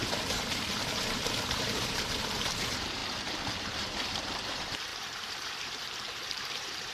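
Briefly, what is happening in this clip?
Rushing water of a rocky stream with small cascades and a waterfall plunging into a pool, a steady noise without pauses.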